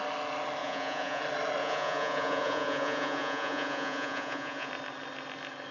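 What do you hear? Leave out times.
Large-scale electric RC model helicopter (AS-350 Ecureuil, 2.5 m rotor) in flight: a steady whine of the electric drive with rotor noise.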